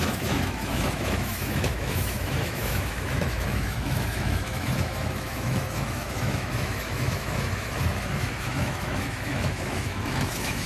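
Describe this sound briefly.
Ursus tractor engine running steadily under load while driving a Sipma Z224 small square baler, with the baler's pick-up and plunger clattering and knocking as they pack straw into bales.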